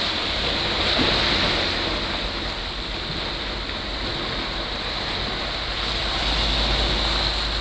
白沙村, Beigan Township - Sound of the waves
Small pier, Sound of the waves